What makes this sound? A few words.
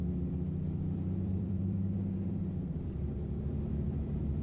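bus engine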